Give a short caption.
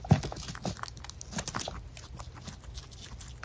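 Guinea pigs eating hay: faint, quick crunching and tearing of dry hay stems as they bite and chew, with light rustling of the hay.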